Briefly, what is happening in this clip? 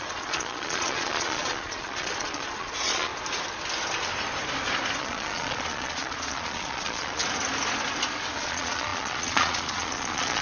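Small motor-driven model concrete mixer running, its tin drum turning with a steady mechanical rattle as the sand and cement mix tumbles inside.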